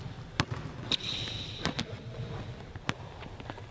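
Basketball bouncing on a hardwood court in a large gym: several separate, irregularly spaced bounces. There is a brief high squeak, sneakers on the floor, about a second in.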